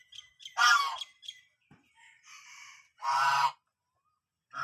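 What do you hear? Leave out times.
White domestic geese honking.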